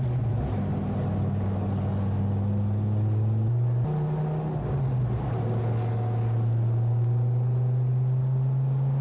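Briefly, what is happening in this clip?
Pickup truck's engine under hard driving on a race track, heard from the truck bed.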